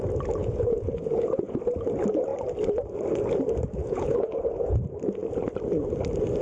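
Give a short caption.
Underwater sound heard through a submerged camera: a steady, muffled rush of water with scattered crackles and clicks throughout.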